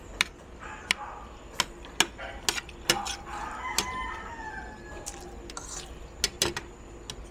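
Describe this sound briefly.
Metal spoon and fork clinking and scraping against a ceramic plate during a meal, in a string of sharp clicks.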